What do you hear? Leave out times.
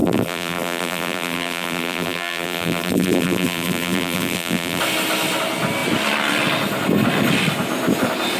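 KDS Agile 7.2 RC helicopter flying aerobatics: a steady whine from its motor and rotors, shifting in pitch, with repeated swells of louder rotor noise as it manoeuvres.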